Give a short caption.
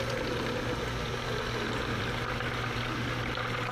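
Colloidal-silica concrete densifier concentrate poured from a plastic bottle into a plastic bucket, a faint steady trickle of liquid, over a low steady hum.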